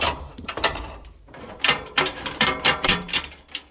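Steel load chain being unfastened on a steel flatbed trailer: irregular metallic clanks and rattles of the chain links against the trailer rail.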